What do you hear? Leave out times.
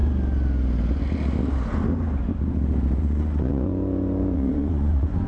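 CFMOTO 450NK's parallel-twin engine with a 270° crank, running loud through dual SC Project mufflers. It is revved up and eased off again and again.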